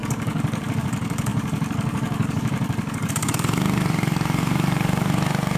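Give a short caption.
Small engine running and revving across several cut-together shots, with voices over it.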